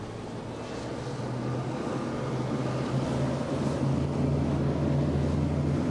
Soundscapes > Other
pneumatic boat going away
pneumatic boat with 600cc engine is going away. Then we discover the lapping on the concrete pier.